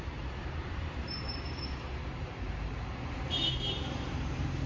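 Steady low background rumble, with a brief faint high tone about one and a half seconds in and a short hiss about three and a half seconds in.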